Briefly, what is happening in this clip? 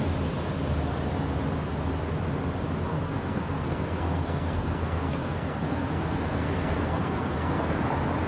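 Steady city traffic noise.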